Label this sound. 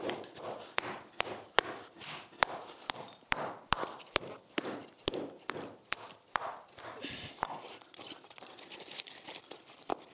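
hammer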